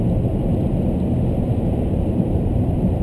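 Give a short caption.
Steady low road and engine noise of a car driving at highway speed, heard from inside the cabin while it travels through a road tunnel.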